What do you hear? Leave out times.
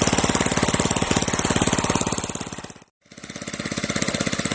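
Engine of a water pump running steadily with a rapid knocking beat as it pumps water out of a pond.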